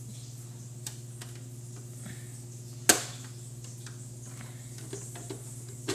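Small plastic clicks, with one sharp snap about two and a half seconds in, from a plastic Take-n-Play toy engine shed and toy engine being handled and worked open. A steady low hum runs underneath.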